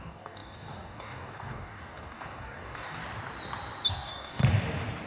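Table tennis rally: the ball clicking off the bats and the table at an uneven pace, with high squeaks from shoes on the wooden floor and a heavy thump of a footstep near the end.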